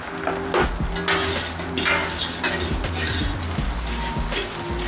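Fried rice sizzling on a hot flat-top griddle while a metal spatula and fork stir it, scraping and clicking against the steel surface at an irregular pace.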